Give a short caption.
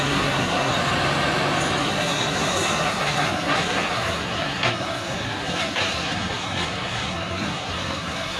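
Alsthom diesel-electric locomotive with a Caterpillar engine running as it passes close by, hauling loaded stone hopper wagons.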